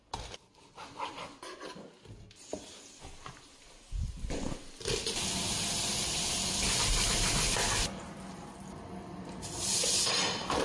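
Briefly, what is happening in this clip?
Food frying and sizzling in a stainless steel pot while being stirred with a spoon, in two stretches of steady hiss.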